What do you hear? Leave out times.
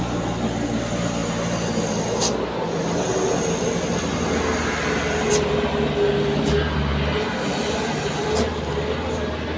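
Steady low rumble of a motor vehicle engine running, with a few sharp clicks now and then.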